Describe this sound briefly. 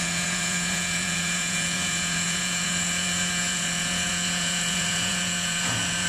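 CNC wood turning lathe cutting a spinning wooden blank: a steady machine whine with several high tones over a constant low hum, and the hiss of the cutter on the wood.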